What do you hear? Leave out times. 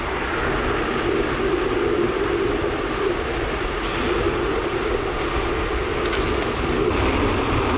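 Steady rush and low rumble of wind on the microphone of a camera riding on a road bike at high speed.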